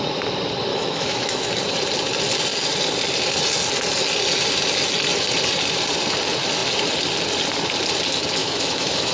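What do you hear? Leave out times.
Spam frying in a small skillet on a camp stove, with a steady sizzle.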